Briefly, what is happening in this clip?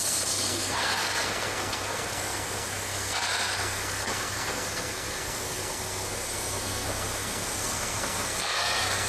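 1909-built steam locomotive A 428 running slowly with a steady low rumble.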